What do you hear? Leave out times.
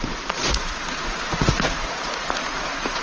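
Rain pattering and dripping from wet trees onto snow and the forest floor, with scattered sharp drips at irregular intervals.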